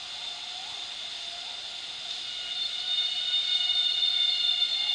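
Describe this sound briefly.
Rainforest insect chorus.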